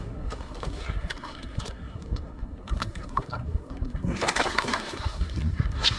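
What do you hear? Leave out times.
Water splashing beside a kayak as a fish on a rope stringer is lowered over the side.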